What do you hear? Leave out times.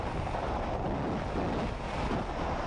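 Loud, steady rush of freefall wind buffeting the camera's microphone, low and unbroken throughout.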